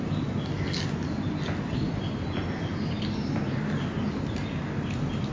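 Close-up eating sounds: chewing with wet mouth clicks, and fingers squishing rice mixed with fish curry on a steel plate. A steady low hum runs underneath, with small birds chirping in the background.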